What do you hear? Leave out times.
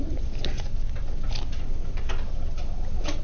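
A steady low electrical hum with faint, irregular clicks and ticks scattered through it.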